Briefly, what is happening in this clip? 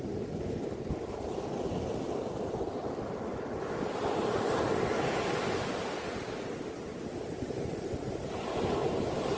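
Sea waves breaking and washing up a sandy beach.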